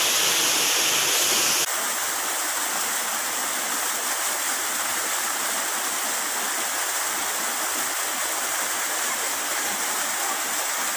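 Steady rushing of a shallow mountain stream over rocks. About one and a half seconds in, it changes abruptly to the steady pouring and splashing of a small waterfall into a pool.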